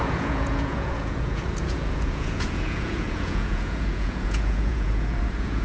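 Steady low outdoor rumble with a few faint short clicks.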